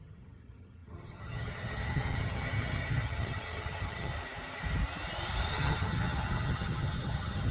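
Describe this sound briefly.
Electrolux ZCX6400FF canister vacuum's motor, run with the top cover off.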